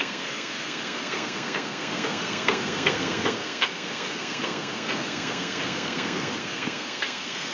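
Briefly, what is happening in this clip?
Ocean surf breaking and washing on a beach.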